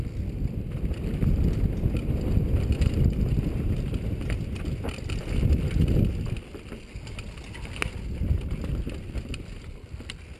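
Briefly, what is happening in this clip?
Wind buffeting a helmet camera's microphone on a fast mountain-bike descent over a dirt trail, with the bike's rattles and knocks over rough ground.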